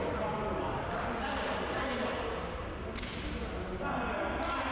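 Players' voices echoing in a large sports hall, with a volleyball bounced on the floor and a few sharp smacks, the loudest about three seconds in.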